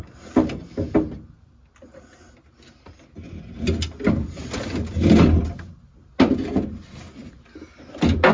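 Chevy S10 dashboard being worked into place by hand: irregular knocks, bumps and scraping as the dash shifts against the cab, with a lull about one and a half seconds in and sharper knocks later on.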